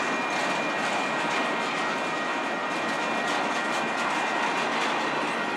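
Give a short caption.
Long train of empty freight flatcars rolling past at close range: a steady rumble of steel wheels on rail, with a continuous high-pitched squeal of several tones running through it and occasional faint clicks.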